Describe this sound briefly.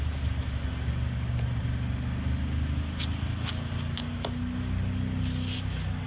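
Steady low rumble of a motor vehicle's engine running nearby, with a few short sharp clicks now and then.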